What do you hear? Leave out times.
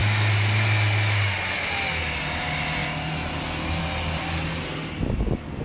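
Land Rover Series III 109 Station Wagon's petrol engine running as it drives, heard from inside the cab.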